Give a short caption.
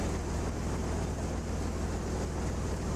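River cruise boat's diesel engine running with a steady low hum, with wind buffeting the microphone.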